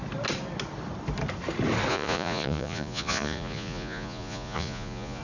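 A few scattered sharp knocks and clicks, with a brief rush of noise about one and a half seconds in.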